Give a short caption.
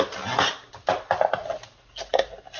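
A plastic bone folder rubbed along fresh creases in thick cardstock to burnish them, with short scrapes, paper rustles and light taps on a plastic scoring board, in scattered bursts.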